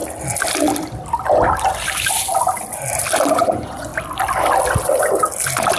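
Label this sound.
paddling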